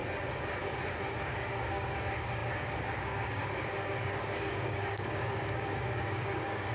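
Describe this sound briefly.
Honey-extraction machinery running with a steady low hum and rumble.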